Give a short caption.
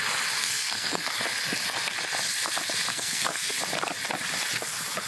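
Mussels sizzling in a hot black iron frying pan over a wood fire.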